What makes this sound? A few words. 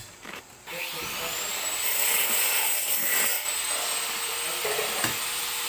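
machine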